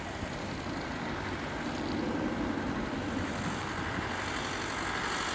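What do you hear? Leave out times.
Airbus A330-200 jet airliner taxiing, its engines at idle giving a steady rumble and hiss.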